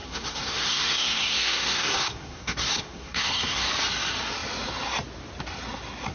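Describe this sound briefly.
A hand rubbing across the painted surface of an XPS foam shelf in two strokes, the first the louder, with a few light taps in between.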